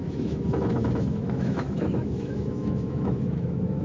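Running noise inside a JR East 185 series electric train on the move: a steady rumble with a faint steady hum, and a few irregular clicks from the wheels over the track.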